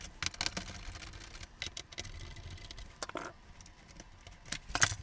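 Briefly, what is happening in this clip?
Screwdriver backing the screws out of the plastic bottom case of a Tandy Color Computer 3, with scattered clicks and knocks from the tool, the loose screws and the case being handled.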